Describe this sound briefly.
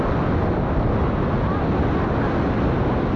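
Steady wind rushing over the microphone of a moving Kymco Super Z 150 fi scooter, with road and engine noise underneath.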